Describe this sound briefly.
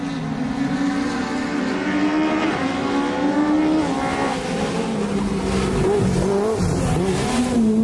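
Rallycross cars' engines revving hard, the pitch rising and falling as the cars shift and brake through the corners.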